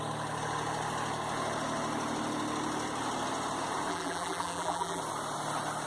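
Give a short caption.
A Mitsubishi Shakti VT 224 mini tractor's diesel engine running steadily at a low, even speed.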